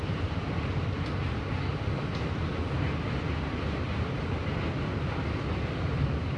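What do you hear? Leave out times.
Subway train running steadily, heard from inside the car: a continuous low rumble of wheels and motors with a fainter hiss above it.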